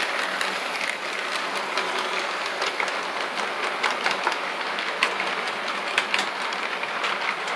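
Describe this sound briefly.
HO scale model freight train running past close by: a steady rattle of wheels on the track, with many sharp clicks over rail joints.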